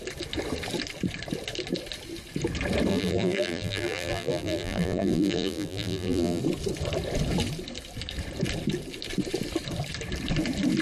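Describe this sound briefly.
Underwater sound picked up by a camera in a waterproof housing.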